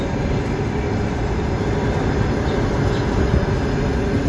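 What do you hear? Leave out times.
Passenger train coaches rolling past close by.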